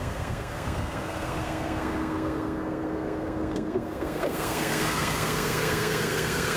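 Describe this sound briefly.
A car engine running steadily.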